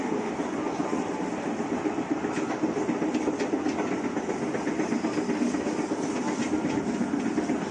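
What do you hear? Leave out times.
Running noise of a 205 series electric commuter train heard from inside the passenger car at speed: a steady rumble of wheels and running gear on the rails, with scattered clicks from the track.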